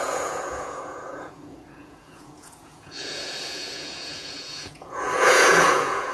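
A woman breathing audibly through three long, airy breaths without voice. The last, about five and a half seconds in, is the loudest and most forceful.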